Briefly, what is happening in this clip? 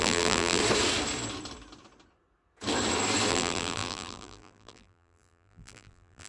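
Countertop blender running in stop-start runs, blending a beetroot, pineapple and banana smoothie. A few short pulses come first.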